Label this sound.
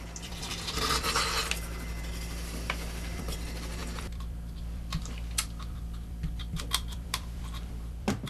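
toothbrush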